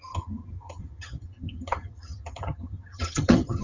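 Typing on a computer keyboard: irregular single keystrokes, then a quicker run of keys near the end.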